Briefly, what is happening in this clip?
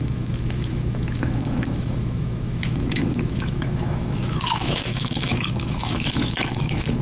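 Close-miked biting, tearing and chewing of a galbi-sauce-glazed roast chicken drumstick: dense sharp crunches and clicks of mouth and meat.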